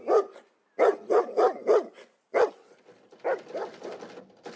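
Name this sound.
dog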